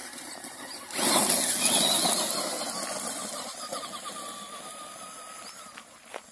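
Traxxas Rustler XL-5 RC truck's brushed electric motor whining as the truck accelerates hard over gravel, tyres crunching the stones. It starts suddenly about a second in, then fades as the truck drives away.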